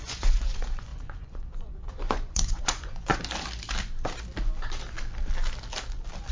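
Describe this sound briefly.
Plastic shrink wrap and a gold foil pouch crinkling as a shrink-wrapped wooden trading-card box is handled and opened, with scattered sharp clicks and knocks.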